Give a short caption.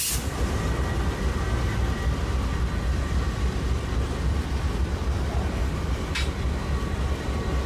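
CSX freight train's diesel locomotives rumbling past at close range, a steady low engine-and-wheel drone.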